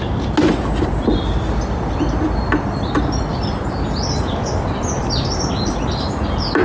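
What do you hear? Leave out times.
Irregular sharp knocks and clicks of a screwdriver and wooden bird-box parts being handled and fitted on a workbench, about a dozen spread unevenly over the time. Small birds twitter faintly in the background.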